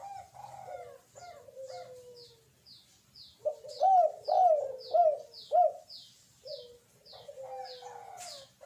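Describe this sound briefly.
Spotted dove cooing.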